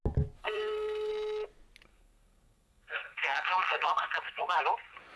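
A click, then a single steady ringback tone lasting about a second as the call rings through. A couple of seconds later a voice answers over the telephone line, sounding thin.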